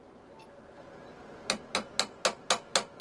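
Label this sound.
hammer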